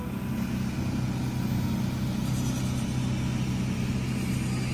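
An engine running steadily with a deep, even hum.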